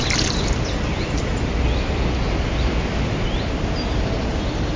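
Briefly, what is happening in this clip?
Wild birds singing around a woodland pool.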